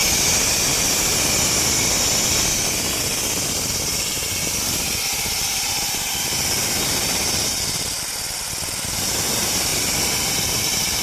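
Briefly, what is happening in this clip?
Water-fed diamond core drill on a rig stand running steadily as it bores through a concrete foundation wall. The noise is even.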